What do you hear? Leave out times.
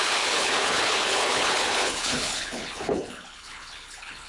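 Water sprayed from a hose onto a screen-printing screen's mesh, washing out the emulsion to reclaim it.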